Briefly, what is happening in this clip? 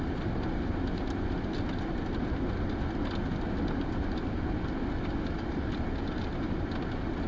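Steady low rumble and hiss of a vehicle idling with wind outside.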